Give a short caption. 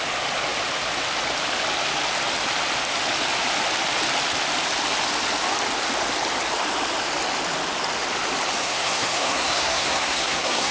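Shallow creek water rushing over rocks and small rapids, a steady, even rush.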